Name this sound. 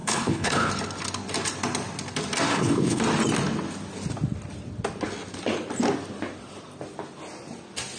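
door lock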